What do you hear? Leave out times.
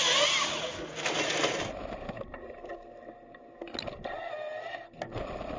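Komatsu 911 wheeled forest harvester at work.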